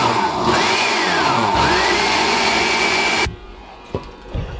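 Countertop blender motor running hard on a jar of sausage, burrito and sardine chunks, its whine falling and rising as it churns, then cutting off suddenly about three and a half seconds in. A few faint knocks follow.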